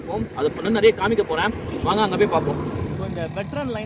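A man talking.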